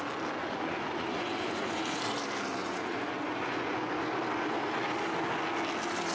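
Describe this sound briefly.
A field of racing pickup trucks' engines running at speed around an oval track: a steady drone of several engines at once, their pitch rising and falling as the trucks come past and go around.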